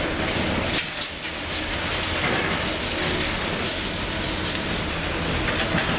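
Demolition noise from a Liebherr 954 long-front excavator at work: a steady crackling hiss of concrete rubble and debris falling and crumbling over the low running of the machine's diesel engine, with one sharp knock about a second in.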